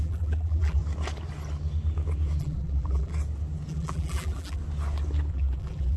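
Rustling and scraping of a canvas daysack being lifted and swung onto a man's back, with scattered crackles of feet shifting on dry leaves and twigs. A steady low rumble runs underneath.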